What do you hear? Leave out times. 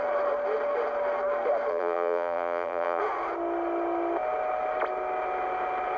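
Cobra 148 GTL CB radio receiving distant stations: garbled, distorted voices mixed with steady whistling tones.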